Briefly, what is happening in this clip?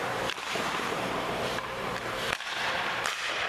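Hockey practice on ice: skate blades scraping and carving over a steady rink hum, with several sharp cracks of pucks being shot and struck against the goalie's pads, stick and boards.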